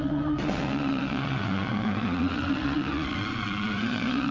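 Car engine revving up and down while its rear tyres spin and squeal through a drift, with the tyre noise setting in about half a second in.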